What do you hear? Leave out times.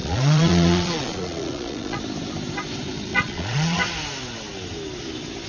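Two-stroke chainsaw revved up again and again, its engine pitch rising in short sweeps.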